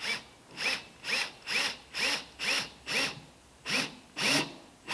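Cordless drill driving a drywall screw through a wooden hull plank in short trigger pulses, about two a second, the motor revving up and dropping back with each pulse.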